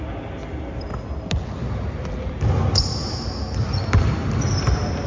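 Basketball dribbled on a hardwood gym floor, a few separate bounces, with high-pitched sneaker squeaks on the court from about halfway through as the players drive to the basket.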